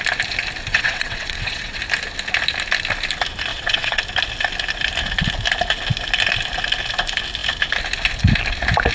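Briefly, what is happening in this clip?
Underwater ambience heard through a camera housing: a steady hiss full of fine crackling and scattered sharp clicks.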